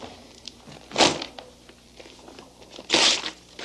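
Sheets of paper manuscript being torn up and crumpled by hand: two loud rips, about a second in and about three seconds in, with faint rustling between.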